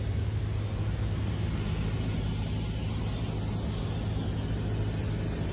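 Cessna 172's piston engine and propeller droning steadily in flight, heard inside the cockpit: a strong, even low hum with rushing air noise over it.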